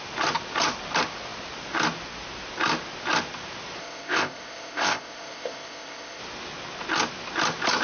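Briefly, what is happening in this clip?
Packard 'Butler' wallbox's selector knob being turned by hand, its title drum clicking from one selection to the next: single sharp clicks, irregularly spaced.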